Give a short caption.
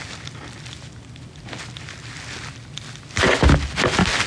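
Soft knocks and rustling handling noise close to a phone's microphone.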